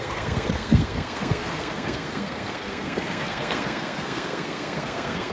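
Water lapping and splashing against the hull of a boat moving slowly across a calm bay, an even wash with a few low bumps in the first second or so.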